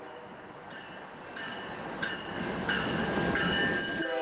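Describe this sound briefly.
A BNSF diesel freight locomotive blows its air horn in two long blasts as it approaches.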